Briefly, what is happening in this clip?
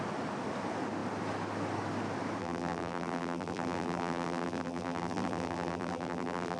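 A shallow mountain river rushing steadily over boulders and small rapids.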